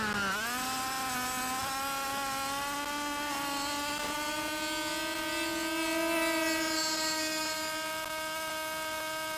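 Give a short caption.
A 5th-scale gas RC buggy's full-mod OBR 30.5cc two-stroke engine running hard.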